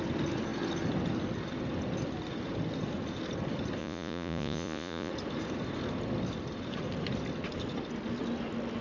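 Rush-hour city street traffic heard from a moving bicycle: a steady rumble of car engines and tyres, with a faint held engine hum at the start and another near the end.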